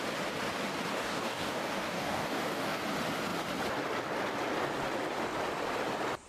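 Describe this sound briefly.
Mountain stream rushing over rocks: a loud, steady rush of water.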